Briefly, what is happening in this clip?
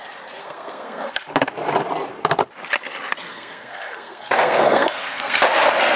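Skateboard wheels rolling on concrete and tarmac, broken by the sharp clacks of tail pops and landings several times.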